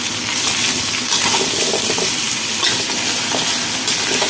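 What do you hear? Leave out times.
Blanched pork trotter pieces sizzling in hot oil in a stainless steel wok, a steady hiss, with a metal spatula scraping and clicking against the pan now and then as they are stirred.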